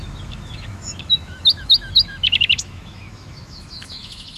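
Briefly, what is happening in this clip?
Songbirds chirping and singing, many short chirps and fast trills from a recorded nature-sound backing track.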